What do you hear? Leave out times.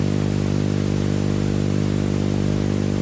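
Steady low electrical hum, a stack of low tones with faint hiss above, growing slowly a little louder. No crash or rumble from the collapsing wall is heard.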